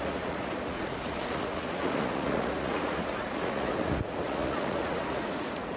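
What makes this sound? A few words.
ocean waves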